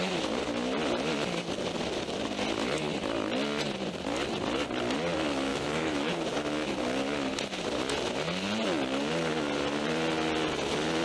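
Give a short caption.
Yamaha 250F dirt bike's four-stroke single-cylinder engine under way on a dirt trail, revving up and down again and again as the throttle is worked, over a steady rush of wind and riding noise.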